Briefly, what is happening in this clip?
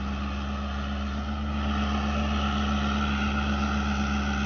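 Fiat 640 DT tractor's four-cylinder diesel engine running steadily under load while pulling a reversible plough through the soil.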